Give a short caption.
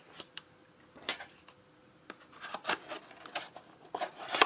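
A small cardboard box being opened by hand: paper and card rustling and scraping as the seal and flaps are worked open, with a few sharp snaps of card spread through.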